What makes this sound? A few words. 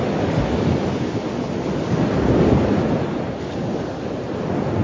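ocean waves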